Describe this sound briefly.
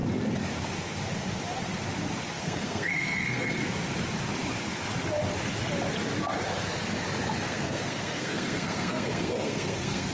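Steady rush of a pool fountain's water falling and splashing, with distant voices and a couple of brief high shouts over it.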